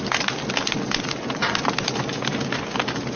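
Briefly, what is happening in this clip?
Wood fire burning in a fireplace: a steady low rush of flame under frequent sharp crackles and pops from the burning logs.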